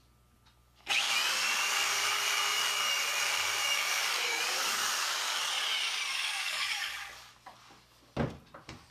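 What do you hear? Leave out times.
Corded electric drill running a freshly sharpened twist-drill pilot bit into a wooden test block.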